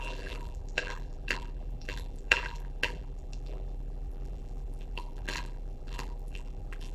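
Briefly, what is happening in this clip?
A steel spoon stirring in an aluminium pressure cooker, clinking and tapping against the pot with a ringing metallic sound, as the tempering spices are stirred in hot ghee and oil.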